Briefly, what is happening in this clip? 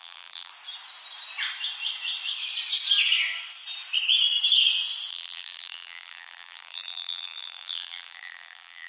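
Forest songbirds singing.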